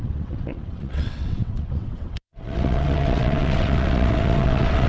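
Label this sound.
outboard motor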